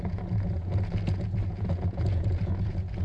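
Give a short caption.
Bicycle ridden over a sandy forest dirt track, heard through a GoPro mounted on the bike: a steady low drone with frequent rattles and knocks from the bumps.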